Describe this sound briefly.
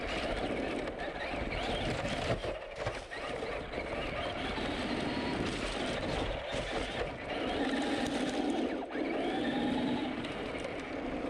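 Traxxas Rustler 4x4 RC truck driving hard: the electric motor and gears whine up and down in pitch with the throttle, over the rush and crunch of the tyres on dirt and leaves.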